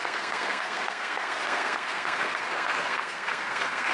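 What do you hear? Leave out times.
Large audience applauding.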